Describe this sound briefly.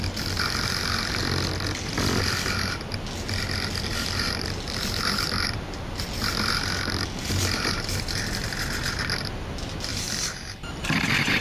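Small hobby servos turning a model bomber's 3D-printed gun turret, whirring and buzzing in short bursts with brief pauses between them.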